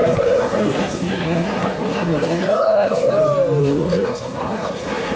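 People talking at a table, with the background chatter of a busy restaurant's diners.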